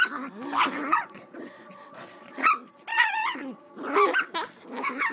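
Miniature pinscher growling and barking in about five short, snarling bursts as it play-attacks.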